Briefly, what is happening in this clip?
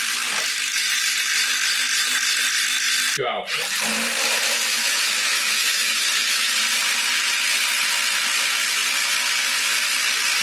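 Two cordless impact drivers, a Ryobi 3-speed and a HART, hammering at once as they drive fasteners into lumber: a continuous loud rattling buzz.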